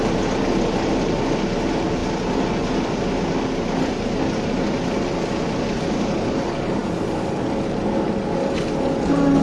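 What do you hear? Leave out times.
Cabin noise of a BTZ-5201 trolleybus under way: a steady rumble of tyres and body with the traction drive running.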